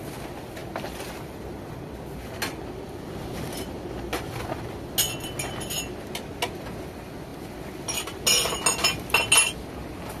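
Strong storm wind rumbling steadily, with bursts of sharp clinking and rattling about halfway through and again near the end.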